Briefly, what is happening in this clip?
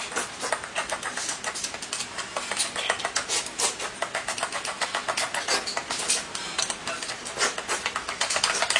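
Close-up eating sounds: noodles being slurped and chewed, a quick patter of wet mouth clicks with louder slurps now and then, and a spoon and chopsticks tapping on a glass cup and porcelain bowls.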